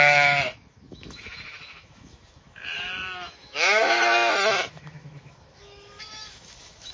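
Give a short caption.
Zwartbles sheep, ewes and lambs, bleating over and over.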